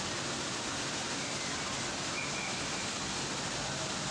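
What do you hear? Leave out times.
Steady rushing of water from a resort pool's waterfall and water features, with faint distant voices and a couple of brief knocks.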